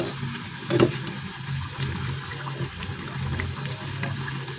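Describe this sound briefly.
Mandazi dough deep-frying in hot oil in an aluminium pot, a steady sizzle, with a perforated metal skimmer turning the pieces and clinking against the pot now and then.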